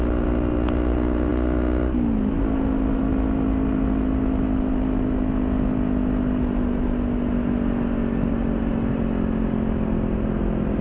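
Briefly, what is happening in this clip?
Motorcycle engine heard from the rider's seat.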